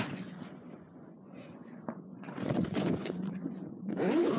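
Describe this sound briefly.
Pencil case handled close to the microphone: scraping and knocking throughout.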